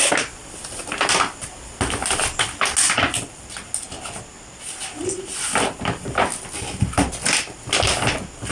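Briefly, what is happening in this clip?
Irregular taps, knocks and short rustles of things being handled and set down on a desk: books, paper and a laptop.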